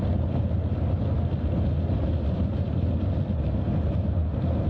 Recorded from inside a car going ~65MPH with a broken Skullcandy headset microphone. All windows were open.